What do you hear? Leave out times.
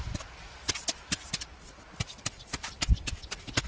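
Steel shovel working loose soil.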